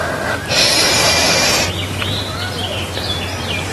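A single audible breath in through the nose, about a second long, taken as the inhale that carries the body from downward dog up into upward dog.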